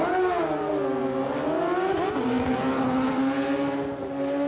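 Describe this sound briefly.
Drag-racing sportbikes at the starting line.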